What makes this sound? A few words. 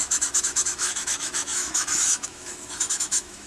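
blending stump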